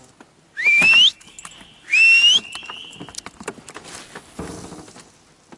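A bird calling twice: two loud, rising whistled calls about a second apart, the second ending in a short steady note.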